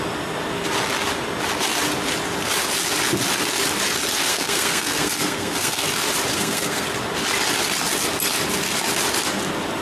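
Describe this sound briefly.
Plastic bag or wrapping film crinkling and rustling as it is handled.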